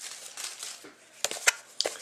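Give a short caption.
Clear plastic shrink-wrap crinkling as it is pulled off a trading-card box.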